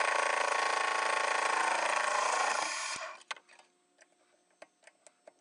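Metal lathe running with an end mill turning in its chuck, a steady mechanical drone that is switched off and winds down about three seconds in. A few light clicks follow as the part is handled.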